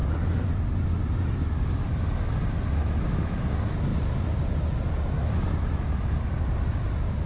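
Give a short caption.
Motor launch's engines running steadily under way, a constant low drone with an even rushing noise over it.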